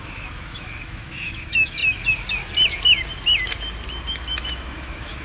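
A songbird calling: a run of short, sharp chirps, each dipping in pitch, about three a second, starting about a second in and tailing off near the end.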